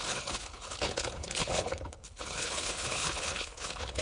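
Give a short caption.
Shopping bags and packaging crinkling and rustling as someone rummages through them, in fits and starts with brief pauses.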